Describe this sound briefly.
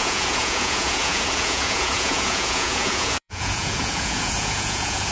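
Artificial garden waterfall splashing down a rock wall into a pond.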